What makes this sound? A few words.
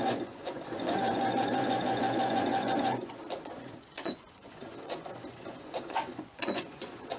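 sewing machine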